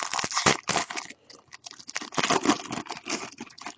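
Foil wrapper of a baseball card pack being torn open and crinkled by hand: a dense run of crackles with a short lull about one and a half seconds in.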